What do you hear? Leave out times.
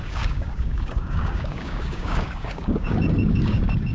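Wind buffeting the microphone and water sloshing along a pedal-drive fishing kayak's hull as it moves.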